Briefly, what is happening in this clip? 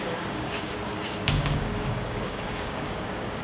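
Chalk scratching and tapping on a chalkboard as words are written.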